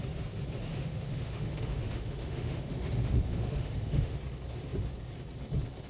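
Spinning foam brushes of a PDQ ProTouch Tandem soft-touch car wash scrubbing over the windshield and body, heard from inside the car as a dense low rumble with water spattering on the glass and a few irregular thumps.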